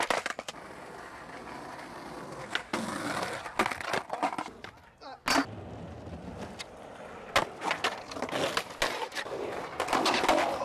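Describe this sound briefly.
Skateboards rolling on pavement, broken by many sharp clacks of the boards hitting the ground and ledges.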